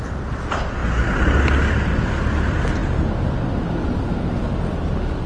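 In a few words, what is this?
traffic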